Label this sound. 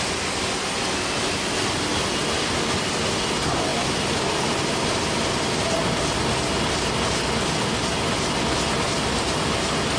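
printing press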